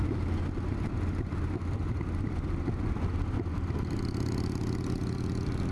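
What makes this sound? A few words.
motorcycle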